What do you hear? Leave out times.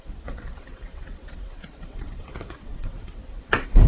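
Typing on a laptop keyboard: irregular, light key clicks.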